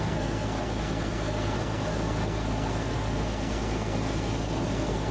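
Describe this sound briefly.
Cessna 172's piston engine and propeller droning steadily, heard from inside the cabin during the landing approach, with a constant low hum and no change in pitch.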